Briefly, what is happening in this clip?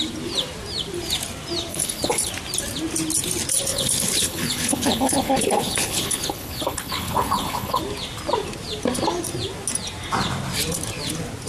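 Chickens clucking faintly, with a steady run of short, high, falling peeps and scattered soft clicks.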